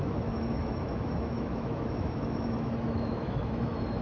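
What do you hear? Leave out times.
Steady rumble of a Shinkansen train at the platform, with a low hum that fades in and out.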